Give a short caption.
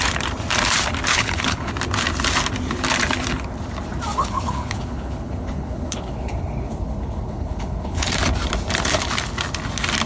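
Plastic zip-top bag crinkling and rustling as it is opened and succulent cuttings are pulled out, in two long stretches with a quieter pause between.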